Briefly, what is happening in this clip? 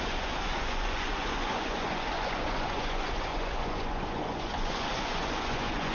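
Sea waves washing onto a beach.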